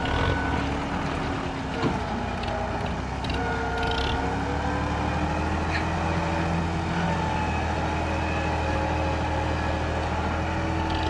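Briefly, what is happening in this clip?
Massey Ferguson 260 tractor's diesel engine running under load, pulling a heavily loaded earth trolley.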